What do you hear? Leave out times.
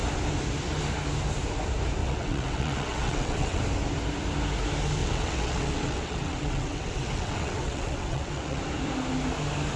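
MTR Q-train electric multiple unit running into a station platform and slowing to a stop: a steady rumble of wheels on rail with a low electric motor hum, easing as the train slows.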